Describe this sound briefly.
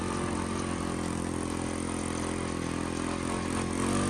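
Engine of the small handlebar-steered vehicle towing a sled on a rope, running steadily.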